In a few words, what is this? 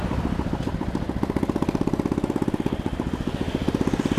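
scooter engine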